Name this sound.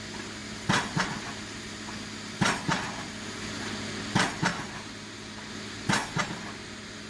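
pile driver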